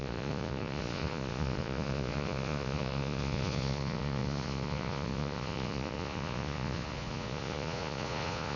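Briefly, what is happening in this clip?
Airbus C295M's twin Pratt & Whitney PW127G turboprop engines running with a steady propeller drone.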